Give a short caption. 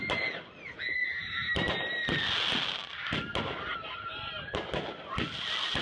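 Aerial fireworks bursting: a quick, irregular series of sharp bangs and crackles, with high whistling tones running under them.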